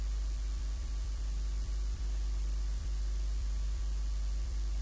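Steady low electrical mains hum with a faint even hiss, unchanging throughout.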